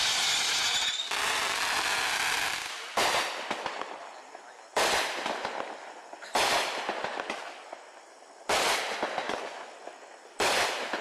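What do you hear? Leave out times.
Black Market Fireworks 'Deep Ocean' 45-shot 500-gram fireworks cake firing.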